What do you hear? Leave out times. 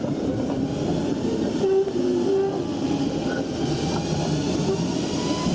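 An HTM GTL articulated tram passes close by with a steady running rumble of wheels on rails.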